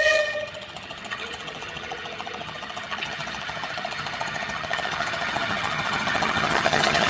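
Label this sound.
steam train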